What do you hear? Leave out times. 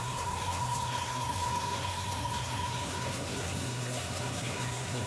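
John Deere 5310 tractor's three-cylinder diesel running steadily under load, driving a tractor-mounted combine harvester as it threshes and unloads grain. The sound is a constant low hum with a thin high whine that fades in and out.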